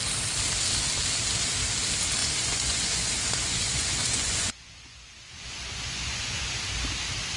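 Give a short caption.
Food sizzling and frying in a pan, a steady hiss with small crackles.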